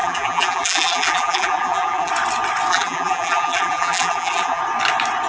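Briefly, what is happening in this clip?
Clock mainspring being wound by hand back into its brass barrel: scattered light metallic clicks and scrapes as the coils go in, over a steady background hum.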